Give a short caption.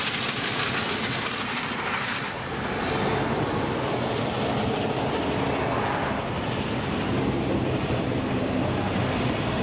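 Union Pacific Big Boy 4014, a 4-8-8-4 articulated steam locomotive, approaching and passing with its train.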